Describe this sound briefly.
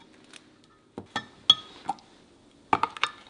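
Metal measuring spoon clinking and scraping against a glass measuring cup as seasonings go into the sauce.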